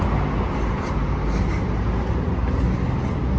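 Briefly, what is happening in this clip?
City street traffic with a low engine rumble.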